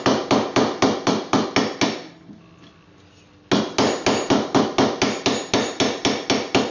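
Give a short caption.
Claw hammer lightly tapping the pressed-tin body of a toy car, hammering out dents to bring the metal back into shape.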